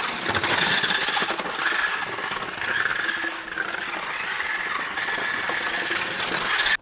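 Small combat robot's geared brushless drive motors whining as it is driven about, the pitch rising and falling with the throttle, over the hiss of its wheels rolling on asphalt. The sound cuts off suddenly near the end.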